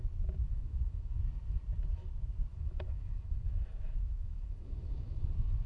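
Wind buffeting a camera microphone in flight under a tandem paraglider: a low rumble that rises and falls unevenly. A few light clicks sound near the start and once about three seconds in.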